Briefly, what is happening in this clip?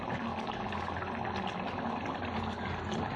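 Thick fish curry simmering in an earthenware clay pot: steady bubbling with many small pops. A few sharper clicks come from the steel spoon in the pot.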